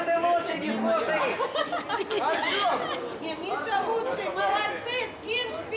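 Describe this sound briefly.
Several people talking and calling out at once: overlapping voices of spectators and players, with no single clear speaker.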